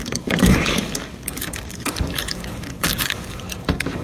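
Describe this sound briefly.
Keys on a lanyard jangling and clicking with handling noise as a house door is unlatched and opened.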